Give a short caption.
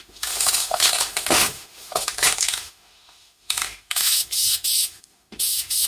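Aerosol spray-paint can spraying a coat of paint in several short bursts of hiss with brief pauses between them.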